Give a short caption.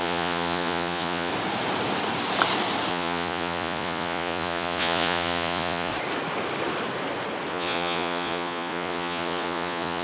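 Fast, swollen Jhelum River rushing over rocks and rapids: a steady, even roar of turbulent water.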